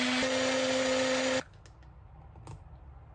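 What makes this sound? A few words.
blender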